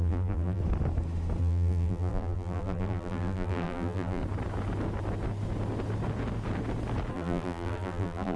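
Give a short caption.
Humber Pig armoured truck's Rolls-Royce B60 straight-six petrol engine running under way, heard from the open top hatch.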